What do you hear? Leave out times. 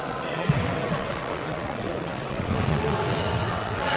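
Futsal play on an indoor hardwood court.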